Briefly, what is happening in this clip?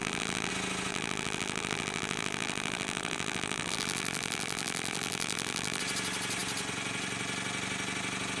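Stuart Sirius twin-cylinder model steam engine running steadily at speed, a fast even beat with a steady hum that sounds like a modern car.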